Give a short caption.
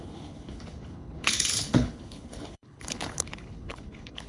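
A cardboard carton being opened.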